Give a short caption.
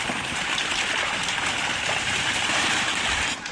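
A mass of netted milkfish and tilapia thrashing and flapping in shallow water, a steady rain-like patter of splashes with scattered sharper slaps.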